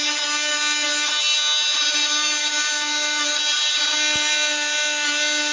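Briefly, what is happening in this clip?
Small electric sander running with a steady high-pitched motor whine while sanding the wood fibres off carved wood.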